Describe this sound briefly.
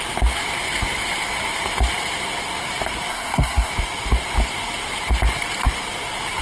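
River water rushing past a kayak running a rapid, with frequent sharp splashes of water against the boat and the lens-level camera. The splashes come in clusters.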